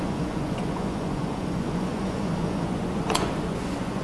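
Steady hiss with a few light clicks and one sharper click near the end, from a gloved hand working the pressure-regulating valve knob on an air-driven high-pressure hydraulic pump.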